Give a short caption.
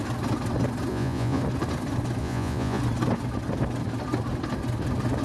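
Heywood 0-4-0 minimum-gauge steam locomotive on the move, heard from its own footplate: a continuous, loud mix of exhaust and wheels running on the rails. It is working under load on the climb to a summit.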